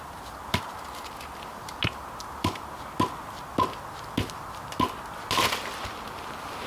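Wood being chopped: a run of sharp knocks, about one every half second through the middle, with a longer, rougher strike near the end.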